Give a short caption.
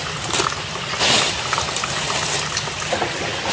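Water splashing and slopping as a plastic basin and cooking pot are rinsed, in a few separate strokes.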